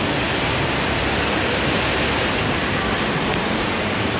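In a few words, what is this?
background noise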